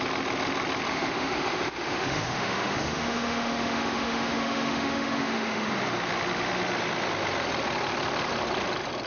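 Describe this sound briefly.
1955 Allis-Chalmers WD-45 Diesel's six-cylinder diesel engine running loud and steady.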